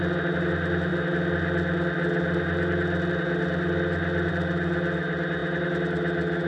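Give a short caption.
Quanum Venture quadcopter's brushless motors and propellers holding a hover, picked up by the onboard camera. The sound is a steady whir of several stacked tones, with a fast flutter in the low end.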